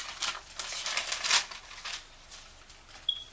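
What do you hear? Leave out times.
Paper letters and envelopes rustling as they are handled and sorted by hand: irregular crisp rustles and flicks of paper, some louder than others, with no steady rhythm.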